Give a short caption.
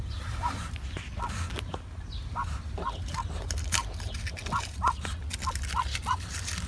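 Newly hatched ducklings peeping softly under the brooding hen: many short, faint calls in loose clusters, over a low steady hum.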